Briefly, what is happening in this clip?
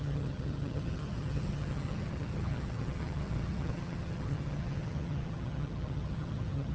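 Rainy city street: a steady low traffic rumble.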